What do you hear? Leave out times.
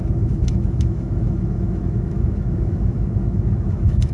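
Car driving on a city street: a steady low rumble of engine and tyre noise, with a few faint clicks.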